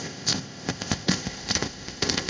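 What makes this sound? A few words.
wire connector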